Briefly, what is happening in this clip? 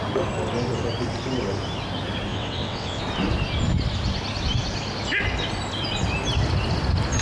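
Songbirds singing and trilling from the surrounding trees over a steady outdoor hiss.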